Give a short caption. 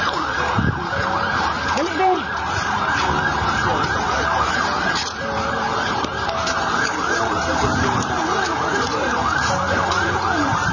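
Many alarms and sirens wailing over one another, a dense, fast-repeating warble that never lets up, in the aftermath of a massive blast.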